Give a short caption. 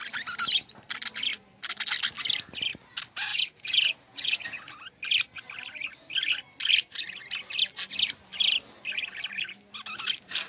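Budgerigars chirping and chattering in quick, high-pitched runs of chirps, near-continuous with short pauses.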